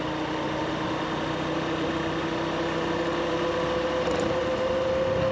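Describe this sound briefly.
Motorbike engine running steadily while riding, its pitch drifting slowly up and down over an even rushing noise.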